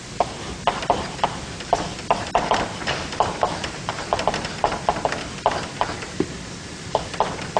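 A string of irregular, sharp clicks and taps, about three a second and loudest a little under two and a half seconds in, as code is written out for a loop.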